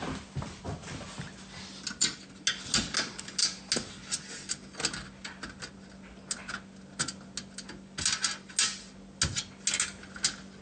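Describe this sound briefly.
Irregular small metallic clicks and taps of screws and nuts being fitted and turned by hand at a steel corner joint of a typewriter table, with a few louder knocks in among them.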